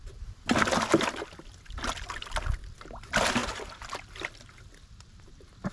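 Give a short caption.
Water sloshing and splashing in a minnow bucket as a hand reaches in for a bait minnow, in three irregular bursts.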